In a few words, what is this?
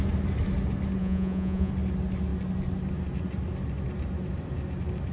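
vehicle engine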